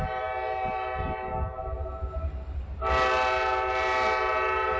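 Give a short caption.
Horn of a Kansas City Southern F-unit diesel locomotive sounding two long blasts.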